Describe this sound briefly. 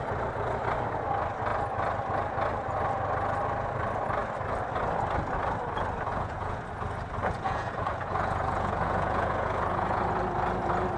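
Tractor engine running steadily, heard from inside the cab, while it drives a bale wrapper wrapping a round bale.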